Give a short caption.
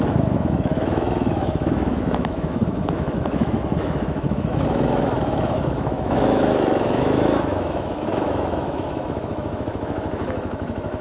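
Single-cylinder engine of a Hero XPulse 200 4V motorcycle running as it is ridden.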